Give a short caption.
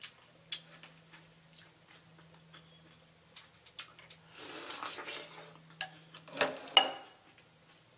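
Close-miked eating of corn on the cob dripping with seafood-boil sauce.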